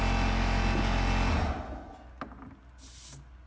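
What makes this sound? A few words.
generator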